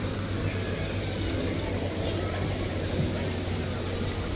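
Steady noise of running water, over a low steady hum.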